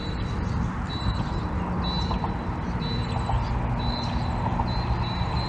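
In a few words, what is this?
bird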